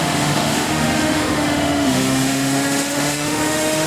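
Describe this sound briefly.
Several demolition derby cars' engines running and revving together, their pitches rising and falling over one another, above a steady wash of noise.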